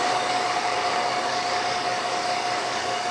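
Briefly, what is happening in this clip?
A steady mechanical hum with one constant whining tone, growing slowly quieter.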